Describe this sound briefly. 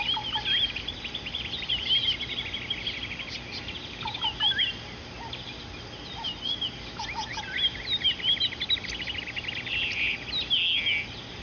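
Wild birds calling and singing together.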